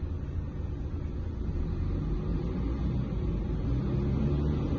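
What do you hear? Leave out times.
Mercedes-Benz OC500LE city bus heard from inside the passenger cabin while under way: a steady low engine and road rumble, with the engine's pitch rising and falling several times as the bus pulls away and changes speed.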